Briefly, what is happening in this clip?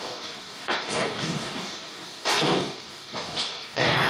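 A run of knocks, thuds and scrapes as a man pushes back a wooden chair, stands and walks across the room.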